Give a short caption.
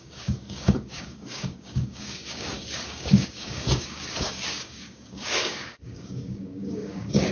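A chef's knife chopping onion on a wooden cutting board, a few sharp chops.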